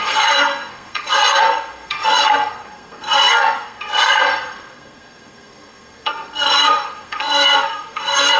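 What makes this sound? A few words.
metal file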